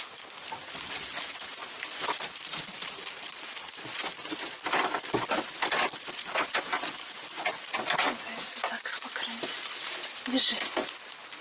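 Dry hay rustling and crackling in a rabbit hutch as it is handled and the rabbits feed, with many irregular light clicks and a few louder crackles.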